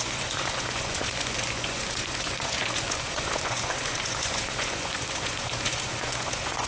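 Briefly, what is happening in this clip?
Egg frying in a frying pan: steady sizzling with many small pops and crackles.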